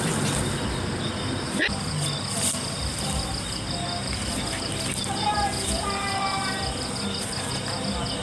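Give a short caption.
A black puppy and an older dog playing, with a few short dog vocalizations.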